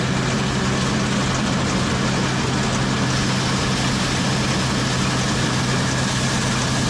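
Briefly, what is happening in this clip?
Case IH Axial-Flow combine's turbocharged diesel engine and threshing machinery running steadily as a loud, even drone with a low hum.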